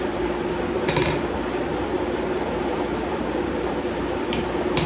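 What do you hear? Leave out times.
Drill press motor running steadily while drilling holes through the tang of a steel knife blade. After a cut, a steady noise comes in, with a handful of sharp hammer strikes on a hot blade at an anvil.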